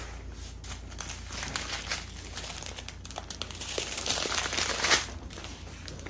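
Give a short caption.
Strips of small plastic bags of diamond painting drills crinkling and rustling as they are handled and laid across the canvas, irregular.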